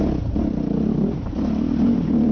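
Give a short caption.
Yamaha YZ250F dirt bike's four-stroke single-cylinder engine running under way.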